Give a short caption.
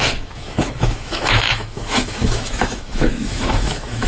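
Cardboard box being handled and opened by hand: cardboard rubbing and scraping.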